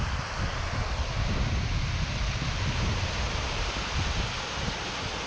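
Small hillside waterfall, fed by recent rain, rushing steadily, with gusty wind buffeting the microphone that eases near the end.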